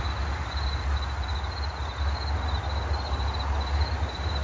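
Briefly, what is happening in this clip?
Insects chirping in a steady, pulsing trill over a low, steady rumble.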